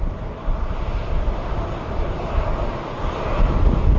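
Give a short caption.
Boeing 737-800 jet engines (CFM56-7B turbofans) running, heard over heavy wind buffeting on the microphone.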